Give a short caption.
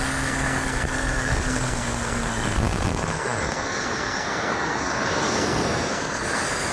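Air rushing over the onboard microphone of a model airplane in flight, with the motor and propeller humming in and out as the throttle changes.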